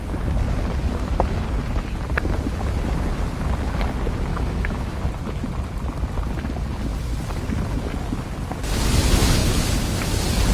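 Volcanic eruption: a steady low rumble with occasional faint crackles and pops. About nine seconds in it gives way to a louder rushing, hissing sound as churning, spattering lava takes over.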